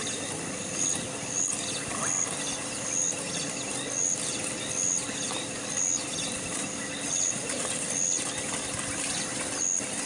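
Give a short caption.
Added nature ambience.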